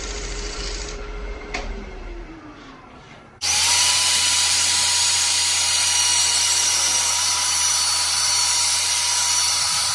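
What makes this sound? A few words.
power drill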